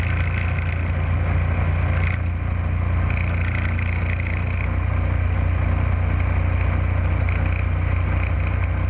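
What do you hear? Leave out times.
Boat motor running steadily under way, a loud low drone with water and wind hiss over it.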